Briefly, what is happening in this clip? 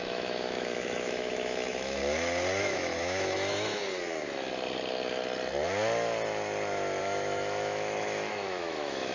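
Two-stroke chainsaw running at high revs while cutting through fallen branches.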